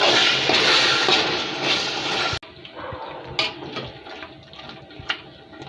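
Chicken and tomato purée sizzling and hissing loudly in a hot pot, with a few sharp ladle clinks. It cuts off abruptly partway through, and then comes quieter stirring, the metal ladle scraping and knocking against the pot now and then.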